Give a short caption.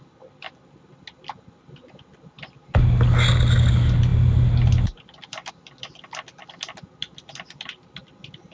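Computer keyboard typing, quick irregular key clicks.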